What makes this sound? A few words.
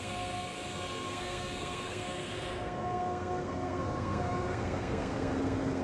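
shop machinery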